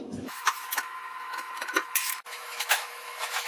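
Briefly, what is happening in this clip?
Built-in dishwasher being worked out of its cabinet opening: scattered clicks, knocks and scraping.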